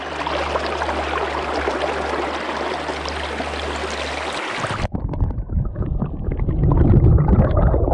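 Shallow rocky river flowing with a steady rush. About four and a half seconds in it cuts to the louder, muffled, bubbling roar of the water heard underwater, with scattered clicks of bubbles. This cuts off abruptly near the end, back to a quieter steady rush of the river.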